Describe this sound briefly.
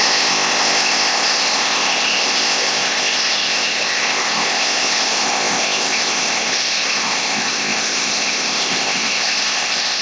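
Airbus A380-841's Rolls-Royce Trent 970 turbofan engines running steadily at idle after start-up: a constant, even, high-pitched rushing whine that does not change.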